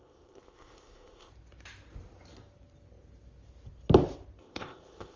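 Trading cards in hard plastic cases being handled: a few light clicks, then a sharp knock about three and a half seconds in as a cased card is set down into a plastic display stand on the table, and a smaller knock just under a second later.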